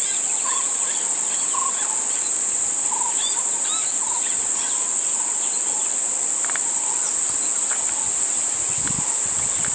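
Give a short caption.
Steady high-pitched drone of insects from the surrounding forest.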